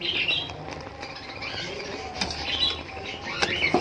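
Thick jaggery syrup boiling hard around whole potatoes in a pan, bubbling and popping irregularly, with a few sharp clicks of a metal spoon against the pan near the end.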